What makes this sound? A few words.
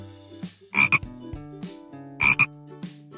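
frog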